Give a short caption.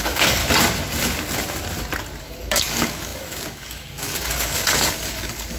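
Woven plastic sack of coal being untied and opened by hand: rustling and crinkling of the stiff sack fibres, with several sharp crackles and the lumps of coal shifting inside.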